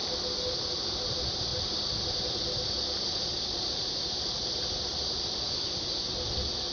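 Steady, high-pitched chorus of insects droning without a break, with a low rumble underneath.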